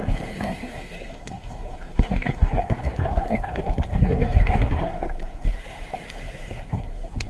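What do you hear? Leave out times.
Scuba diver breathing through a regulator underwater: a short hissing inhale.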